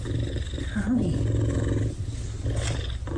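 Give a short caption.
F2 Savannah cat purring.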